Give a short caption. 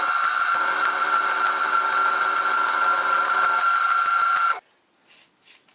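Milling machine with an end mill cutting a mild steel block.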